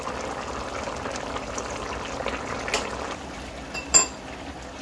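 Large pot of hassa fish curry bubbling steadily on the stove for the first few seconds, then quieter. A couple of sharp clinks near the end.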